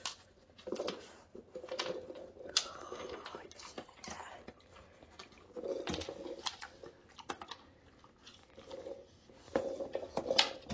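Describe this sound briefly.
Rubber treat toy being nosed and rolled across a hardwood floor by a dog, with repeated sharp knocks and clicks as it tips and bumps along.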